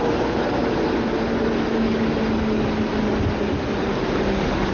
Sound effects > Vehicles
tram passing by away
Tram passing by and continuing onwards at a steady speed in an urban environment. Recorded from an elevated position near the tram tracks, using the default device microphone of a Samsung Galaxy S20+. TRAM: ForCity Smart Artic X34